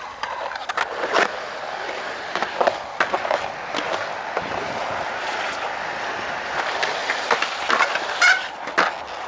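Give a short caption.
Skateboard wheels rolling steadily over smooth concrete, broken by sharp clacks of the board popping and landing.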